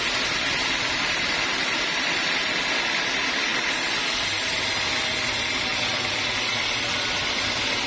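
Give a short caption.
Band sawmill running steadily as its blade rips a lengthwise cut through an old teak log: an even, unbroken machine noise.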